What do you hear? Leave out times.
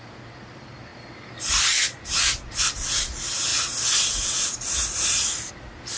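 Hose-fed steam iron pressing suit trousers: hissing blasts of steam and the soleplate rubbing over the cloth.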